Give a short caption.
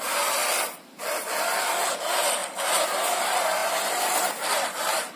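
Small yellow plastic-geared DC motors (BO motors) of an Arduino-controlled toy truck whirring as the truck drives over a woven plastic mat, run in bursts from the phone app.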